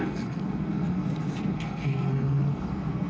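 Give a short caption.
Handling noises from paper inserts and sticker sheets being taken out of a camera carrying case: light rustles and small taps.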